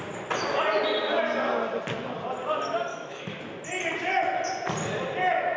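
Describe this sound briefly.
Futsal ball being kicked and bouncing on the sports-hall floor, with a few sharp knocks, while players shout and call to each other, echoing in the large hall.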